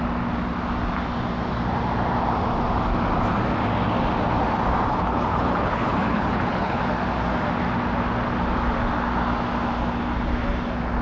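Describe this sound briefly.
Airbus A380 on final approach with its four jet engines and landing gear down.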